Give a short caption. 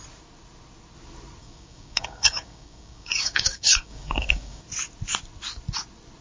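Sharp clicks and taps of gloved hands handling a gold metal lipstick tube. A few scattered clicks come first.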